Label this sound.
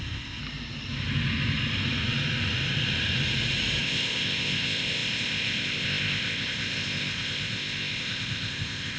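model jet engine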